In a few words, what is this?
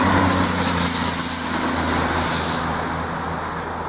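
train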